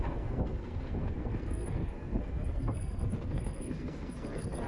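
Mountain bike ridden fast down a dirt forest trail: tyres rumbling over dirt and roots, with frequent knocks and rattles from the bike. A faint high whine comes and goes in the second half, and the noise eases off at the very end.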